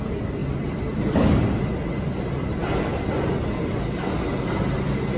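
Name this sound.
subway train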